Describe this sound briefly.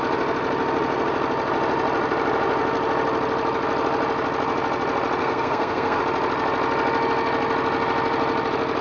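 Minitractor engine running steadily under load as it tows a homemade drag across the field, its pitch holding constant with no change in speed.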